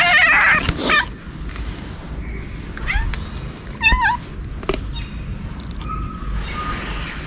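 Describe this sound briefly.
Stray cats meowing several times.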